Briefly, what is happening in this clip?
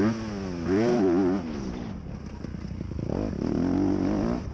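Honda CRF250R 250 cc four-stroke single-cylinder motocross engine, heard from the rider's helmet. It revs up and drops back again and again as the throttle is opened and closed.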